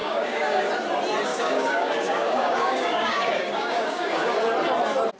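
Crowd chatter: many people talking at once, a dense, continuous babble of voices that cuts off suddenly about five seconds in.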